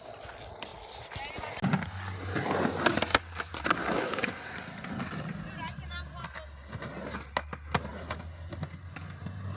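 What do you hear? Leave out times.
Skateboard wheels rolling on rough concrete, with many sharp clacks spread throughout as the board's tail and trucks strike the ground.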